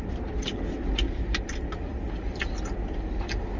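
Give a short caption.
Sharp clicks of an eating utensil against a stainless steel bowl, mixed with chewing mouth sounds, over a low steady rumble in the truck cab.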